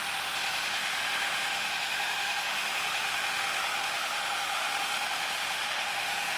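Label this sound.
tractor engine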